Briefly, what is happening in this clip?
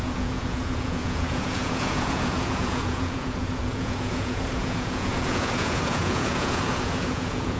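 Ocean surf.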